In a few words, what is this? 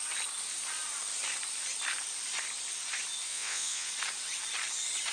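insects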